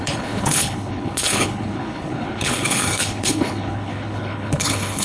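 Metal clinking: about a dozen short, sharp clinks and taps at irregular intervals, with a quick cluster near the end.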